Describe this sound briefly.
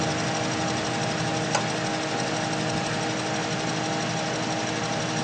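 Altair 8-inch floppy disk drive running with the computer: a steady mechanical hum and whir.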